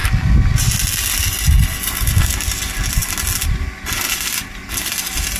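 Stick (arc) welding: the electrode's arc crackling and hissing in several runs, the longest about three seconds, with short breaks between them. Low thumps sound underneath, the loudest about two seconds in.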